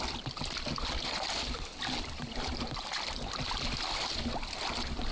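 Stream water sloshing and splashing, with scattered drips and small knocks, as people wade through a shallow stream working a scoop net, over a steady low rumble.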